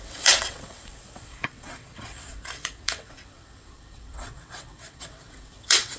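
Knife cutting a melon on a plate: two sharp clicks about five and a half seconds apart, with a few fainter clicks of cutting between them.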